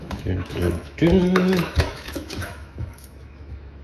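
Bare footsteps going down hard wooden stair treads: soft thuds with a few sharp clicks and knocks. About a second in, a brief wordless voice-like hum is held for under a second.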